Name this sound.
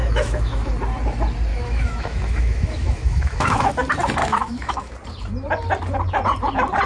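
chicken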